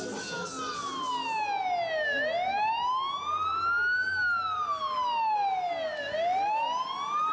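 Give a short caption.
Fire engine siren wailing.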